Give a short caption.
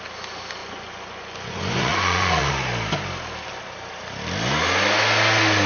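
Volkswagen Polo's petrol engine revved by foot on the accelerator pedal.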